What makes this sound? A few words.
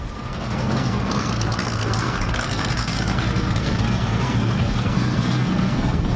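car engine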